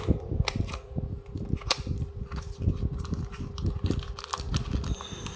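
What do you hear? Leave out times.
Hands unboxing a small cardboard toy-car box: clear tape peeled off, the box opened and a die-cast car in a plastic bag pulled out, with crinkling, rustling and many sharp clicks and taps. A steady low hum runs underneath.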